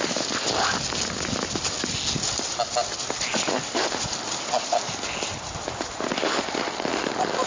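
Domestic geese calling with short honks and chatter, some honks in quick pairs about two and a half and four and a half seconds in.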